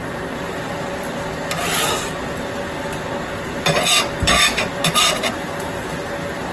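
Metal bench scraper scraping diced onion across a plastic cutting board: a faint scrape, then a run of short, louder scrapes a little past halfway as the onion is scooped up.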